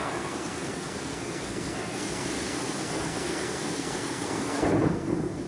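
Steady low rumble of railway station platform ambience, with a louder low buffeting about five seconds in.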